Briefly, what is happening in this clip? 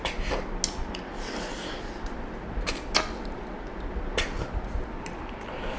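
Close-up eating sounds from two people eating by hand: sharp sucking and smacking clicks as water snails are sucked from their shells, and fingers working through curry on steel plates.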